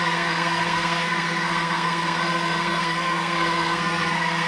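Homebuilt JU-01 gas turbine engine being spun up at the start of a test run: a steady mechanical whine-hum at constant pitch.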